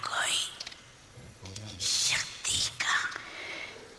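Soft, breathy speech in three short phrases with brief pauses between them.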